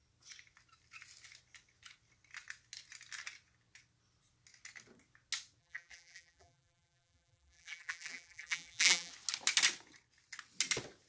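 Hard plastic clicking, snapping and rattling as the parts of a Tobot V transforming car-robot toy are twisted and pushed into place by hand, in scattered bursts, the loudest a little past halfway.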